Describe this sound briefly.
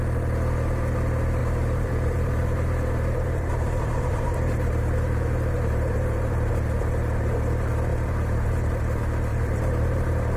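2020 Kawasaki W800's air-cooled parallel-twin engine running with a steady low drone.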